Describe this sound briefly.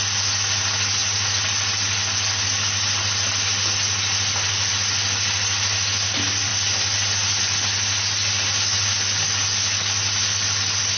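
Burger patties sizzling steadily in a hot frying pan, with a steady low hum underneath.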